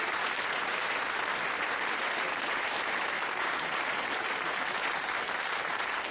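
Audience applauding steadily, the dense clapping of a large crowd.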